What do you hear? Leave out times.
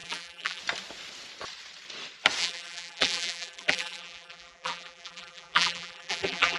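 Wood being chopped.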